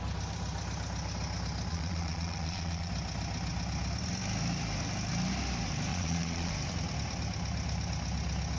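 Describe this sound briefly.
VW 1300 Beetle's air-cooled flat-four engine idling steadily on a Solex 30 PIC carburettor set up with new jetting.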